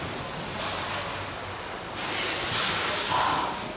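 A steady rushing hiss, like air or noise, that swells louder from about two seconds in.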